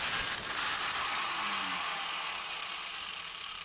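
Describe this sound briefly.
Angle grinder with a cut-off disc cutting through a braided steel exhaust flex pipe, grinding steadily.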